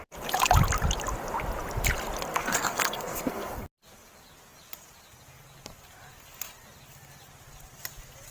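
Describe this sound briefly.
Flowing river water with wind rumbling on the microphone.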